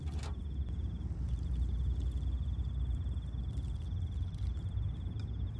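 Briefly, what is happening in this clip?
Noodle soup poured from a pot into an aluminium foil tray.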